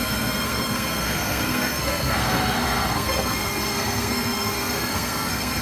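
CNC milling machine running: a steady hum with several constant high whining tones over it, unchanging throughout.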